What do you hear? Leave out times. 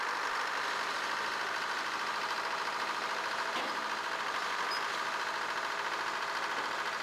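Diesel engine of a large wheeled feller buncher running steadily and loudly as the machine drives down off a trailer ramp onto pavement.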